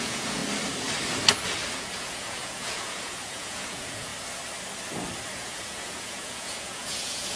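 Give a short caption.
Large ultrasonic welding machine for cotton and non-woven material running with a steady hiss.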